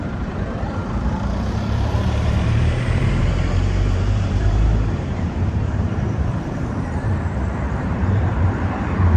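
Street traffic: a motor vehicle passing close, its engine and tyre noise swelling and then fading over a few seconds, with a low thump near the end.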